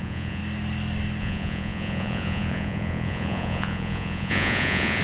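Pressure washer: its motor runs at a steady pitch while the hissing water spray cuts off at the start and comes back on abruptly about four seconds in, as the trigger is released and pulled again.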